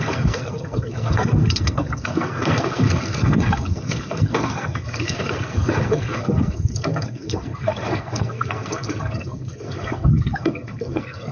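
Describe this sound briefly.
Water splashing and dripping off a wet fishing net as it is hauled up out of the water, with irregular small splashes and drips throughout.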